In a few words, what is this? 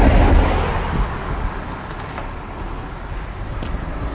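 car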